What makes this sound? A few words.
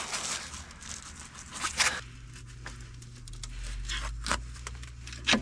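wrench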